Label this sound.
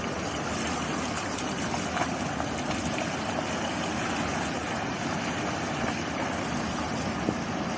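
wind and water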